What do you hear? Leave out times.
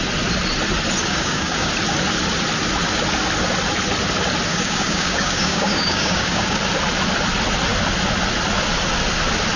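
Steady rushing of a shallow river running over rocks, with a low rumble underneath.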